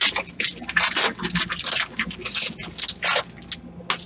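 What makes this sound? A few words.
card pack wrapper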